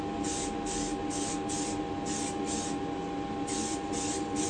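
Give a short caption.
Aerosol spray can of primer giving many short, faint hissing bursts in quick runs of two to four, as a small model part is sprayed. A steady faint hum lies underneath.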